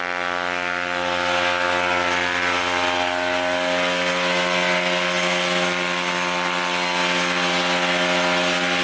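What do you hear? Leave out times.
Small engines on a homemade flying platform running steadily at high speed.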